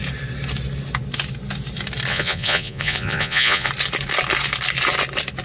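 Trading card pack wrapper being torn open and crinkled by hand, a run of irregular crackly ripping and crumpling that starts about one and a half seconds in.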